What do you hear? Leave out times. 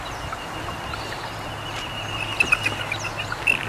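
Birds chirping and singing in short, high, repeated phrases, over a steady wash of wind and lapping water.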